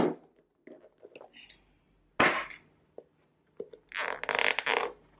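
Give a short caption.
Clear plastic lids on takeout food containers being pressed and pried off, creaking and crackling in separate bursts.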